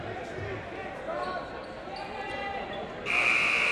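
Gym scoreboard buzzer sounding one loud, steady blast of nearly a second near the end, cutting off suddenly: the horn from the scorer's table calling in a substitution.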